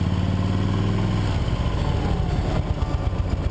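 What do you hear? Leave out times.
Motorcycle engine running at low speed.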